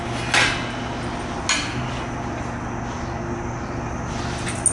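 Three sharp metal clanks and clinks, the first and loudest about half a second in, as the metal frame parts of a golf ball picker are fitted together by hand: the T-bar elbow going into the front gang bracket. A low steady hum runs underneath.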